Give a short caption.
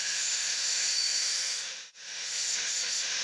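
Electric angle grinder running with steel held against its spinning disc, a steady grinding hiss over the motor's hum.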